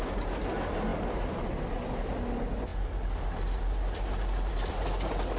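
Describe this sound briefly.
Subway train running.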